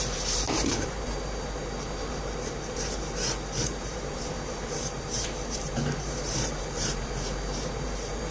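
Pencil drawing on paper: faint, irregular short scratchy strokes, with one sharp tick about half a second in.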